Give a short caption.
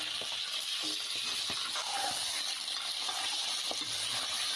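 Raw chicken pieces hitting hot oil in a large iron kadai: a few clicks and clatter.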